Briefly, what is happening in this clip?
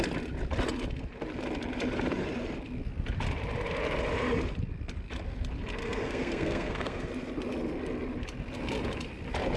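Propain Tyee enduro mountain bike riding down a dry trail: tyres rolling and crunching over dry dirt, clattering over rocks and roots, with a steady rush of wind on the microphone.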